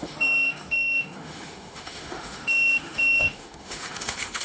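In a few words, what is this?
beeper collar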